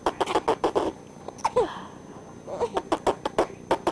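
Baby laughing in rapid breathy bursts, about five or six a second, in two runs with a short pause between them, where a brief falling squeal comes.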